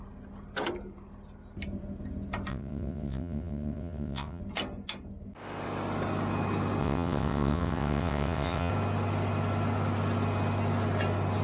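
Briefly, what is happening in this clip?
Sharp metal clanks and clicks as the transport locks on a New Holland 499 haybine are unlatched by hand, over the steady hum of a tractor idling.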